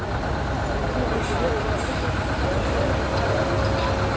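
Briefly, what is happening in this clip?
Inside a coach bus: the low, steady rumble of its engine running, under an indistinct murmur of many young voices.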